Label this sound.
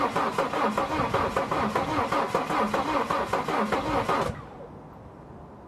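engine starter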